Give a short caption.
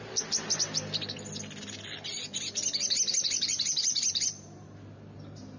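Olive-backed sunbird (sogon) singing.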